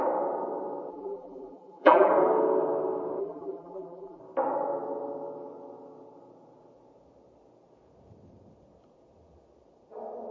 contact microphones on abandoned watertower. prbably some branch touches it making sounds
Grybeliai, Lithuania, 24 February 2018, 14:10